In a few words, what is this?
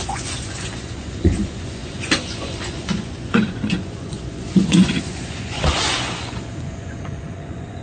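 water splashing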